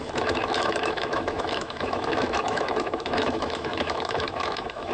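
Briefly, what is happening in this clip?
Plastic hand-cranked yarn ball winder spinning, its gears running with a steady rapid clatter as yarn winds onto the spindle.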